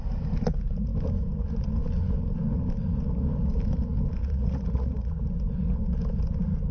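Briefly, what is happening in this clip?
Cyclocross bike riding over rough ground: a loud, steady rumble of tyres and wind on the microphone, with scattered clicks and rattles.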